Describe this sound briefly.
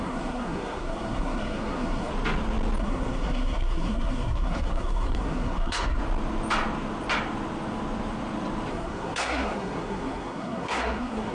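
Concrete batching machinery running.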